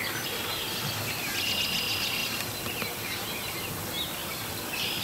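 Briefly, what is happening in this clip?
Outdoor ambience: birds chirping and singing on and off over steady background noise.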